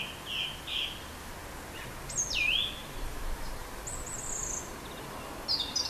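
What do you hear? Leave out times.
Several garden songbirds chirping and singing in short quick notes and brief trills, some falling and some rising.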